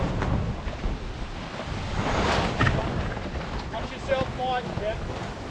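Water rushing and splashing past the hull of a Fareast 28R keelboat sailing fast downwind under spinnaker, with heavy wind buffeting on the microphone. The rush swells about two seconds in.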